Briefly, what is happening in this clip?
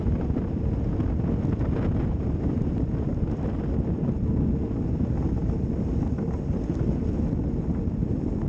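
Ice boat sailing over lake ice: the steel runners make a steady rumbling hiss on the ice, mixed with wind buffeting the microphone.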